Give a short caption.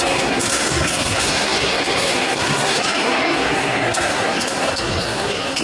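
Fencers' footwork on a piste laid over a wooden floor: repeated thuds and stamps, with sharp clicks of blades meeting, echoing in a large hall.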